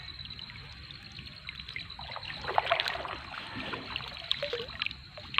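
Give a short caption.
Water trickling and splashing as a fishing net is gathered by hand in shallow water.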